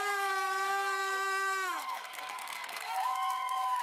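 A rink audience cheering, with several long held notes over the cheers: a chord of them lasting about two seconds from the start, then another beginning about three seconds in.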